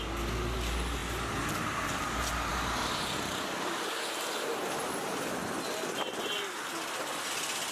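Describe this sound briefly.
Road traffic: vehicle engines rumbling past.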